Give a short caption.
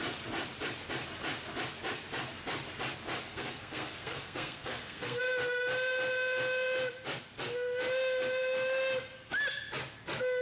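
Two steam locomotives double-heading, one a 1924 H.K. Porter saddle tank, exhaust chuffing hard and in rhythm as they work the train.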